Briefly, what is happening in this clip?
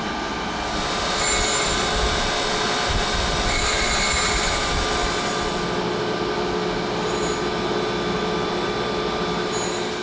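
Tormach PSG 612 surface grinder running steadily with its grinding wheel spinning.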